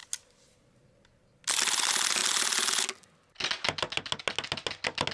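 Crosman A4P CO2-powered BB pistol firing on full auto: a dense burst of just over a second about one and a half seconds in, then after a short pause a longer, slower string of rapid shots.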